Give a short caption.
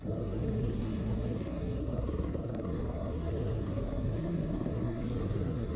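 Motorcycle engine running while riding over a rough dirt track, heard from the rider's position.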